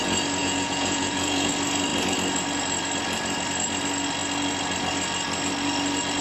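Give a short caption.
Bench drill running steadily with a constant machine whine while its bit drills a small hole into the metal cylinder block of a model steam traction engine.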